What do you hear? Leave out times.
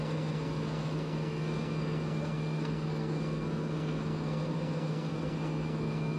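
Hydraulic sawmill running steadily with a deep, even hum and no let-up, while black locust is being sawn.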